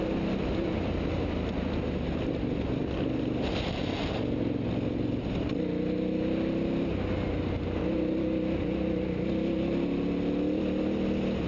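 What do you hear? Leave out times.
KTM 990's V-twin engine running under way on a motorcycle ride, heard from the bike itself.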